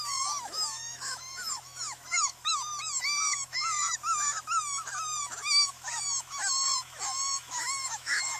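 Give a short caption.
A litter of border collie puppies whining and yipping almost without pause: many short, high cries that rise and fall, several pups overlapping.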